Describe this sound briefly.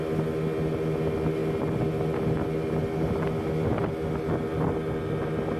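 Johnson outboard motor running steadily at cruising speed, driving a small boat across open water.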